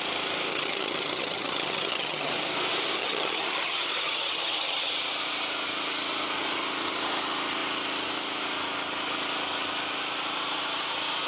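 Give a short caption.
Gas-engined hot-water pressure washer blasting through a 15-degree nozzle: a steady hiss of the high-pressure jet striking the steel, over the even running of its Kohler Command Pro 14 hp engine.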